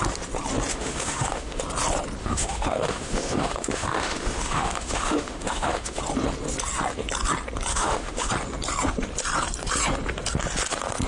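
Close-miked crunching of a large chunk of crispy freezer frost being bitten and chewed, a rapid, irregular run of crackling crunches.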